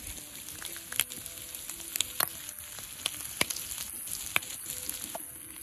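Bacon and eggs sizzling as they fry: a steady hiss with scattered pops and crackles.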